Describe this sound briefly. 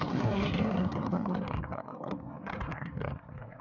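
On-board sound of an Electrathon electric race car driving on a wet track: a steady motor whine over tyre and wind noise, with frequent clicks and rattles.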